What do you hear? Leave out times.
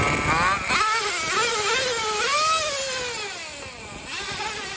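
Traxxas Nitro Sport RC truck's nitro engine revving, its pitch rising and falling. Later it comes in shorter bursts as the truck drives off. It has no idle, and the owner suspects the clutch may be toast.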